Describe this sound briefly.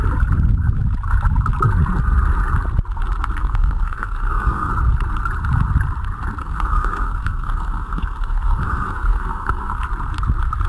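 Steady, muffled underwater noise picked up by a camera in a waterproof housing: a low rumble of water movement with a hiss above it, and faint scattered clicks.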